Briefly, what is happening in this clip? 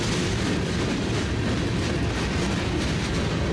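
Freight cars (covered hoppers and a centerbeam lumber flatcar) rolling past: a steady rumble of steel wheels on rail with clickety-clack over the rail joints, and two brief high wheel squeals.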